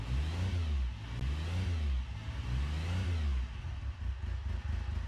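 Motorcycle engine revved repeatedly, the pitch rising and falling with each blip of the throttle, about four revs in a row.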